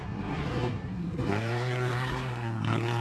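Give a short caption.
Off-road race trucks' engines running and revving, the pitch rising and falling.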